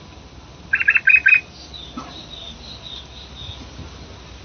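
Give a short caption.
Yellow-vented bulbul (trucukan) calling in short bursts of clear notes.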